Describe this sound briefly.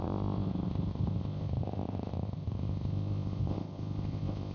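Kawasaki KLX300 dirt bike's single-cylinder four-stroke engine running under constant throttle changes on a rough trail, rising and falling with the rider's speed, with a couple of sharp clicks from the bike over the ground.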